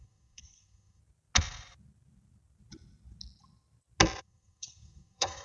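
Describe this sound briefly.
Small neodymium magnetic balls snapping against each other as a strand of them is laid onto a ball sculpture.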